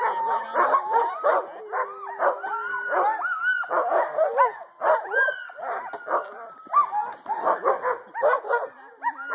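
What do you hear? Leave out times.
A team of sled dogs barking, yipping and whining continuously, many calls overlapping, the excited clamour of harnessed sled dogs waiting to set off.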